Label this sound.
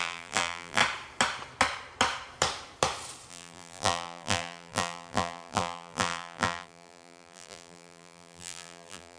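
wood chopping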